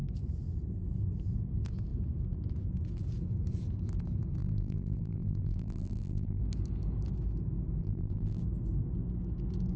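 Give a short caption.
Car road noise heard from inside the cabin while driving.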